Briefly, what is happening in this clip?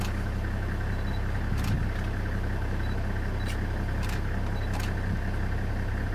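Vehicle engine idling steadily.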